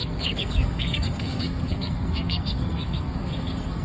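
Ducklings peeping: a continuous stream of short, high peeps, several a second.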